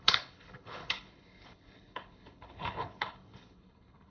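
Plywood router-table fence and base plate being handled and fitted together on bolts and eccentric clamps: several short knocks and scrapes of wood and hardware. The sharpest comes about a quarter second in, with a small cluster around three seconds.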